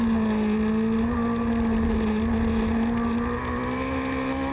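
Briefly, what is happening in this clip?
Racing motorcycle engine at full speed, recorded onboard, its pitch climbing and falling as the rider accelerates, shifts and brakes through corners.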